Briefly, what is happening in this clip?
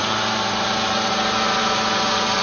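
Small unmanned crop-spraying helicopter flying low over a paddy.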